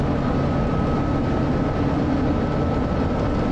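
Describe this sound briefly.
Volvo B9TL double-decker bus heard from inside the saloon on the move, its six-cylinder diesel running steadily under load.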